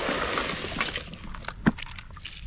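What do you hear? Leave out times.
Wet gravel sliding out of a tipped plastic toy dump truck bed into shallow muddy water.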